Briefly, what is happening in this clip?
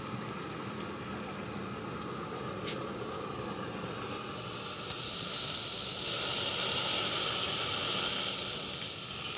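Water pouring steadily from a plastic jug into a stainless-steel pot.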